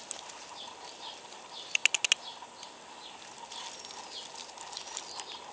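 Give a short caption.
Small birds chirping repeatedly in the background.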